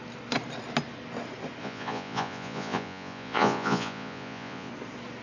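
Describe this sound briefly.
Scattered metallic clicks and clinks of hand tools and small metal parts being handled around a car battery.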